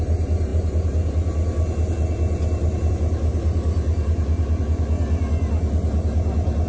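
Diesel locomotive engine idling with a steady, even low throb.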